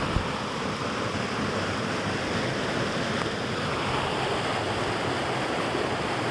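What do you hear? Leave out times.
A small waterfall and fast creek tumbling over rocks: a steady, even rush of water.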